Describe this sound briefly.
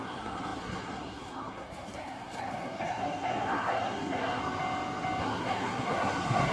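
Two Kintetsu electric trains pass the level crossing one after the other, their wheels clattering over the rail joints.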